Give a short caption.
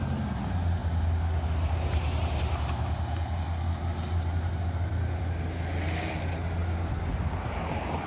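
Steady low engine hum and road noise heard from inside a car.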